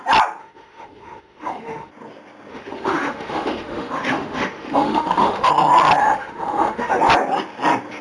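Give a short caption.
Jack Russell terriers and a Border Collie growling and barking in rough play, tugging at a stuffed toy, with a few sharp knocks.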